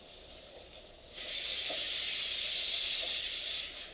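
A steady hiss that starts suddenly about one and a half seconds in and stops just before the end.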